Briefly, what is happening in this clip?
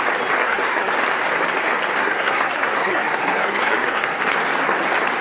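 Audience applauding: many hands clapping together at a steady level.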